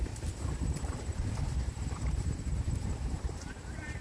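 Hoofbeats of a paint horse moving over a sand arena, heard over a low, uneven rumble.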